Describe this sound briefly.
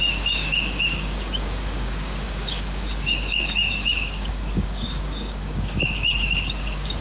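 Songbird calling.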